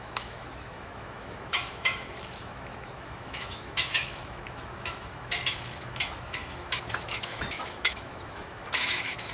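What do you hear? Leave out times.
Small metal engine parts and tools clinking and clattering as they are handled at a bare cast-iron engine block. The clinks are irregular and short, and a few ring briefly, over a low steady hum.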